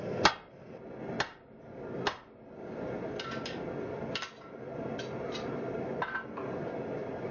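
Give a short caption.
Blacksmith's hand hammer striking a handled tool set in red-hot truck-spring steel on a cast iron swage block.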